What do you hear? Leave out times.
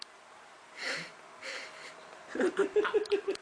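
A man's voice laughing in breathy, wheezing bursts.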